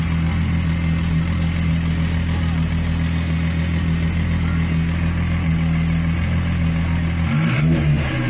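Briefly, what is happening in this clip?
Volkswagen Mk3 VR6 narrow-angle V6 engine idling steadily.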